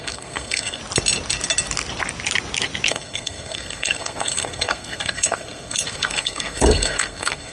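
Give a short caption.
Dogs eating dry kibble from a plate close to a microphone: irregular crunching and kibble clinking against the plate, with a few louder knocks.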